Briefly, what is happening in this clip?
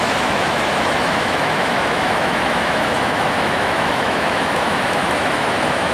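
Steady rushing of floodwater pouring through a hydroelectric dam's open spillway gates and churning in the river below, the dam discharging a major flood.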